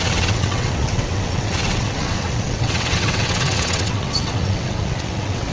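Dürkopp 697 industrial sewing machine stitching in about three short bursts, the last about a second long, over a steady low hum.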